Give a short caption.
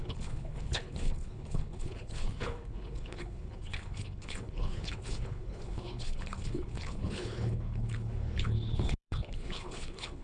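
Close-miked eating by hand: fingers squish and mix basmati rice with dry chicken curry on a steel plate, and mouthfuls are chewed with wet smacking and clicking mouth sounds.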